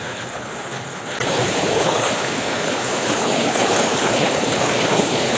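Steady rush of falling water from a waterfall, jumping sharply louder under one and a half seconds in and then holding steady.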